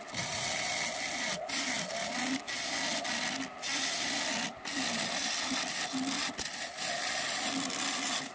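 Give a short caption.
Wood lathe motor running with a steady hum while a hand-held turning tool cuts the inside of a spinning segmented bowl of sonokeling rosewood and petai jawa wood, a loud scraping hiss.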